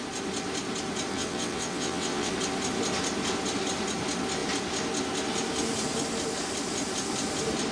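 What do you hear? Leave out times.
Circumvesuviana electric commuter trains in a station.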